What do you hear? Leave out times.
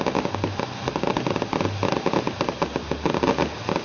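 Fireworks barrage: dense, continuous crackling and popping, a rapid stream of small sharp reports with no let-up.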